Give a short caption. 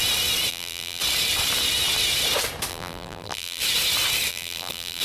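A multi-winged RC ornithopter's small electric motor and gear drive in flight: a steady high whine that wavers in pitch, with scattered light ticks from the flapping mechanism.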